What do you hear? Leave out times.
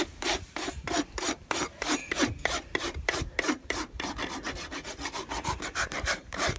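Farrier's hoof rasp stroked across a young horse's hoof wall.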